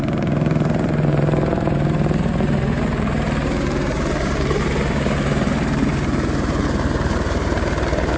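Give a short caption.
A helicopter flies in close and lands on snow, its rotor and engine loud and steady.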